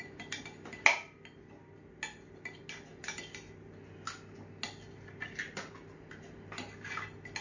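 A utensil clinking and scraping against a mixing bowl in irregular taps as brownie batter is stirred, one knock about half a second in louder than the rest, over a steady low hum.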